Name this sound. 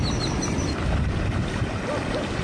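wind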